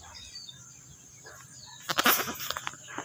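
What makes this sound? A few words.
bleating animal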